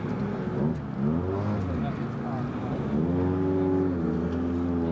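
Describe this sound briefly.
Track-day cars lapping a racing circuit, heard from the spectator stands.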